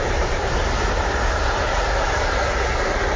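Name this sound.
freight train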